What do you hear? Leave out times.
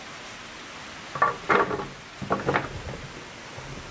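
Wood fire crackling in a stove made from stacked steel wheel rims: a steady hiss with scattered sharp pops.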